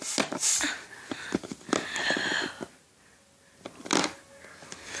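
Handling noise: scattered taps and clicks as hands move small plastic toy figures and touch the phone recording them. There is a short rustle about two seconds in and a louder knock about four seconds in.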